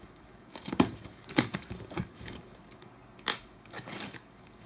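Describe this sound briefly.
Cardboard box being opened and its packing handled: packing tape torn, flaps knocked, and bubble wrap and plastic air cushions crinkling and rustling.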